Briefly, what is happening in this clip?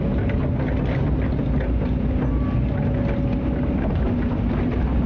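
Kobelco hydraulic excavator's diesel engine running steadily under working load, with scattered knocks and clatter of stones as the bucket handles sand and rock.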